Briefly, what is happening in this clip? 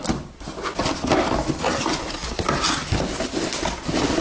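Unboxing handling noise: a cardboard box being opened and bubble wrap rustling and crinkling as a clear plastic waterproof drone shell is unwrapped, with scattered knocks and clicks.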